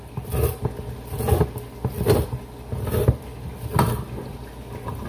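Handheld manual can opener with a turning key cutting round the lid of a steel tin of baked beans: a crunching click with each turn of the key, repeating a little more than once a second.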